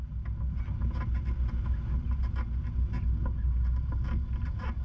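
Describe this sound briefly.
Piper Pacer's piston engine and propeller running steadily at taxi power while the ski-equipped plane slides over snow, with scattered short crackles over the engine sound.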